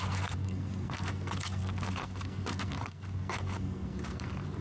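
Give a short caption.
An empty cardboard pizza box crushed under Herman Survivors leather work boots: irregular, repeated crunches and crackles as the cardboard is stomped flat. A steady low hum runs underneath.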